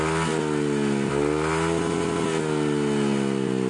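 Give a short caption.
Yamaha NMAX 155's single-cylinder engine running through an aftermarket SKR racing exhaust, idling with small throttle blips.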